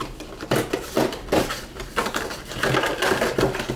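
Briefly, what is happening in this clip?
Cardboard and plastic packaging of a boxed action figure being handled and opened.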